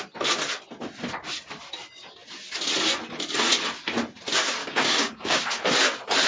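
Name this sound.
plastering trowel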